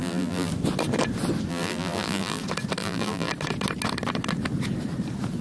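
Footsteps crunching in snow over ice: irregular crisp crunches, several a second, two louder ones about a second in.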